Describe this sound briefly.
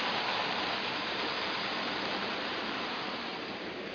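OO scale model trains running on the layout: a steady rushing rumble of small electric motors and metal wheels rolling on the track.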